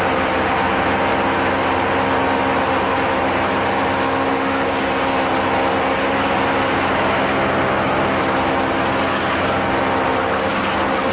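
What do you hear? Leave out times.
Paramotor engine and propeller running steadily at cruising power in flight, a loud even drone.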